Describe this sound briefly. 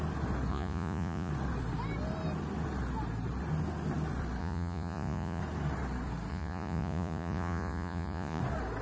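Mahindra tractor's diesel engine labouring as it pulls a loaded trolley through loose sand, its rumble rising and falling with the effort.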